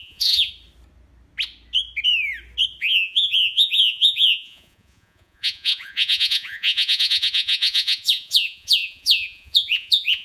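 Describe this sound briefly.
Wambi mini songbird singing in rapid bursts of quick, sliding whistled notes, phrase after phrase with short pauses between.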